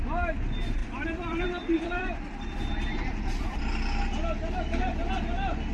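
Bus engine idling with a steady low rumble while people talk nearby, with a brief hiss of air about three seconds in.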